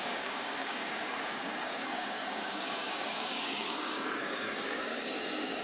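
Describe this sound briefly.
Handheld gas blowtorch burning with a steady hiss, its tone shifting a little as the flame is moved, heating a copper pipe joint to melt tin solder into it.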